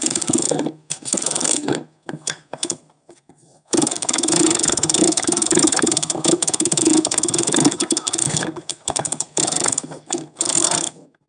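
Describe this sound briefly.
Safe combination lock dial being turned, a fast run of small mechanical clicks. First come short turns.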